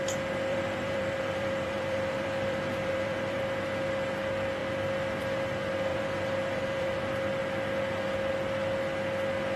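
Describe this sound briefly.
A steady, unchanging whine at one pitch.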